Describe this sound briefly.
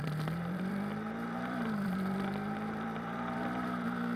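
Yamaha YZF-R3's 321 cc parallel-twin engine under way, pulling up through the gears with a pitch drop at each upshift, holding steady.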